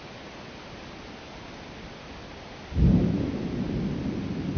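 Spring rolls deep-frying in hot oil: a steady sizzle, then from about three seconds in a louder, deeper bubbling rumble.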